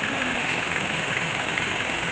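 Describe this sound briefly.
Kubota D1402 diesel engine of a Kubota L1-215 compact tractor idling steadily.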